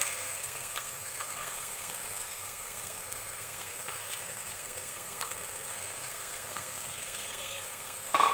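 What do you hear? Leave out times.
Spiced chicken curry sizzling steadily in a frying pan as soaked split lentils are tipped onto it.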